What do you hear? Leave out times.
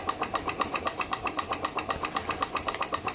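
PM Research glass Stirling engine running slowly under the load of a belt-driven model Baker fan.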